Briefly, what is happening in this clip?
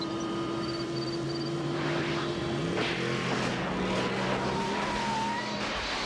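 Film soundtrack of a DeLorean car accelerating.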